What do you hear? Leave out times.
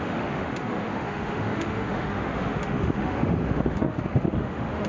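Steady traffic noise of a busy city street.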